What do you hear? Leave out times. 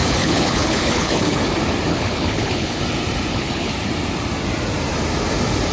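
Steady, even rushing noise outdoors.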